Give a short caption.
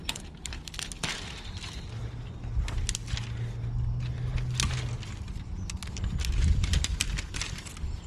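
Dry sticks and twigs snapping and leaf litter rustling as firewood is gathered from the woodland floor, a string of sharp irregular cracks over a steady rustle.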